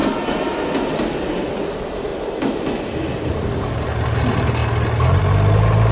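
Toy steam train running on its plastic track, a steady rattling rumble. A low steady engine hum comes in about three and a half seconds in and grows louder near the end.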